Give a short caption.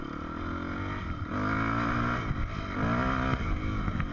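Yamaha 426 dirt bike's four-stroke single-cylinder engine running, revving up and down again and again as the bike is ridden.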